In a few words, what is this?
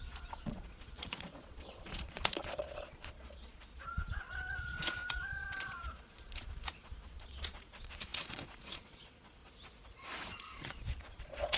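rooster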